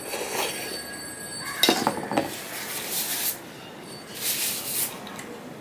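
Close-up eating sounds: a steel spoon clinks against a steel bowl, with wet mouth noises from eating milk-soaked bakorkhani and a paper tissue rubbing over the mouth.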